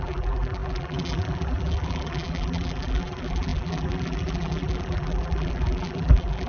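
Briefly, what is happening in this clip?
Steady background rumble of traffic and machinery with a constant low hum, like an idling engine.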